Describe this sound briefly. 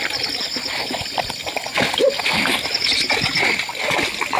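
Muddy pond water splashing and sloshing as a man wades waist-deep and sweeps hand nets through it to catch fish.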